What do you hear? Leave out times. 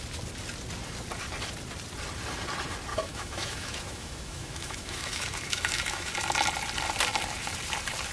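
A small steel pot of coffee simmering with a steady sizzle on the top of a wood stove.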